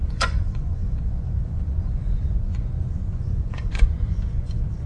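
Short metallic clicks and clinks as the steel parts of a clutch and brake pedal assembly are handled and fitted, two sharper clicks about half a second and three and a half seconds in, over a steady low hum.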